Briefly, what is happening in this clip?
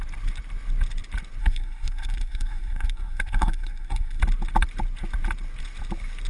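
Bicycle ridden over a muddy, rough dirt trail: wind rumbling on the microphone.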